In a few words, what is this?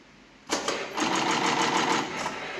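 crimping machine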